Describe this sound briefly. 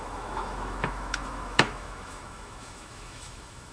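A screwdriver and small metal parts of a Bing moped carburetor clicking and clinking as it is taken apart on a workbench mat.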